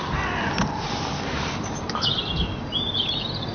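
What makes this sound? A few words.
birds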